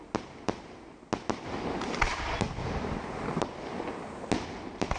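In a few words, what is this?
fireworks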